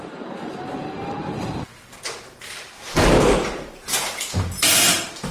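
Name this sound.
door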